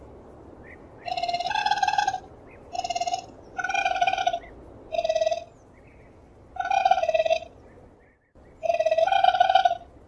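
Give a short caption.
Raccoon calls.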